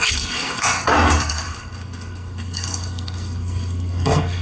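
A small ball striking and bouncing on a hard tiled floor: a few sharp knocks, the loudest about a second in and another near the end, over a steady low hum.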